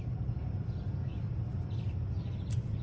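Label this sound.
bird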